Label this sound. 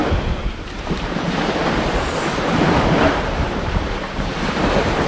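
ocean waves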